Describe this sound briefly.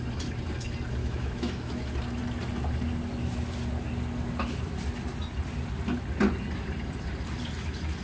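Whirlpool Intellicarga top-load washing machine in its spin cycle: a steady hum as the drum spins while water is flung out of the laundry and drained, with a few light clicks.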